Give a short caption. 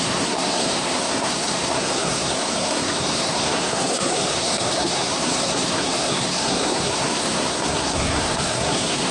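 Steady rush of running water.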